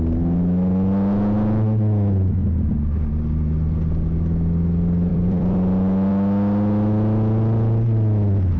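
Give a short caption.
Four-cylinder engine of a 2000 Chevrolet Cavalier heard from inside the cabin, accelerating through the gears.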